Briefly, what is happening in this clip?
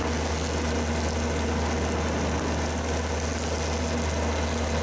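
Road roller's diesel engine running steadily at idle, a constant low hum.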